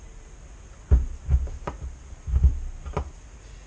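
A shaft being pressed by hand into a pulley against a desk top: a run of about five dull thumps and knocks, starting about a second in and ending near the three-second mark.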